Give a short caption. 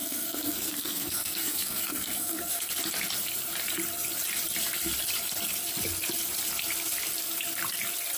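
Tap water running into a ceramic washbasin and splashing over a small plastic shower-door part held in the stream, with a toothbrush scrubbing the part.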